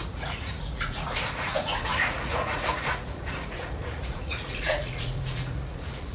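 Water splashing and dripping with irregular small knocks and clicks, as of hands or a tool being rinsed in a container.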